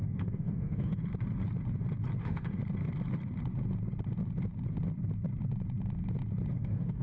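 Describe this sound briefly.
Roller coaster train running on steel track: a loud, rough rumble of wheels on the rails mixed with wind buffeting the ride-mounted camera microphone.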